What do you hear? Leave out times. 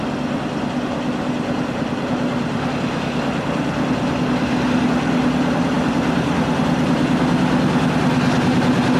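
ChME3 diesel shunting locomotive approaching and passing at low speed, its diesel engine making a steady low drone that grows louder as it draws near.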